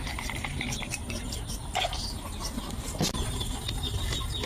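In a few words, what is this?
rooster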